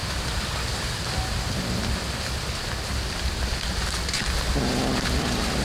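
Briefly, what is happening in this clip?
A cat rumbling low in its throat in spells over its raw fish, with wet chewing and a few sharp crunches as it bites into the fish.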